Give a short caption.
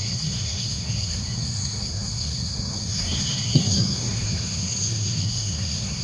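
Insect chorus droning steadily at two high pitches over a low background rumble.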